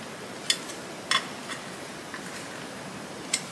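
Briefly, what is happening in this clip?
A few faint ticks and clicks of a small screwdriver turning a tiny countersunk screw into a plastic model door.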